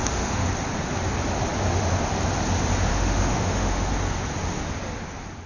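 Steady outdoor noise of wind buffeting the microphone over the hum of traffic on the bridge's roadway, with a deep rumble underneath. It fades out near the end.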